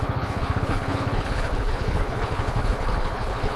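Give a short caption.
Motorcycle engine idling steadily.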